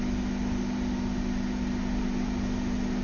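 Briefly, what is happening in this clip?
Fingertips and nails rubbing and stroking bare skin, faint under a steady low hum.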